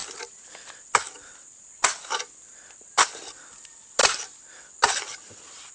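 A hoe chopping into a packed earth bank, seven sharp strikes about a second apart, each followed by a few softer knocks.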